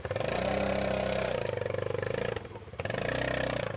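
Kymco 4x4 side-by-side utility vehicle's engine working hard under load as it pushes through brush, held on the throttle in long pulls with a brief drop about two and a half seconds in.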